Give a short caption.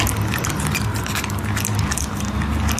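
Border collie gnawing and chewing a raw meaty bone: irregular crunches and clicks of teeth on bone and meat.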